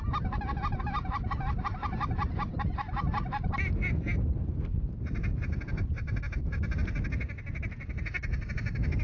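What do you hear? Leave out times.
Waterfowl calling.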